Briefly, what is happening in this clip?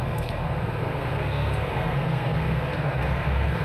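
Steady low background rumble, with a couple of faint light clicks.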